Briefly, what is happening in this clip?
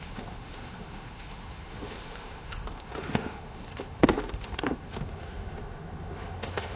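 Choppy water lapping against a plastic kayak hull.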